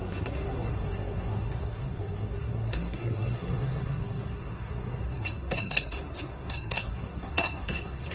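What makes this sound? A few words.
spoon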